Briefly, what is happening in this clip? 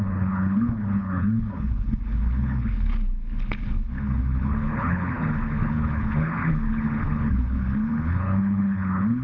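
Kawasaki SXR800 stand-up jet ski's two-stroke twin engine running hard, its pitch rising and falling again and again with the throttle through turns, over the rush of water and spray against the hull.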